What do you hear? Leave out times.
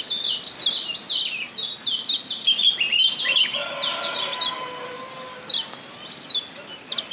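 Lombok yellow white-eyes (kecial kuning, a Zosterops) calling in quick runs of short, high, downward-sliding chirps.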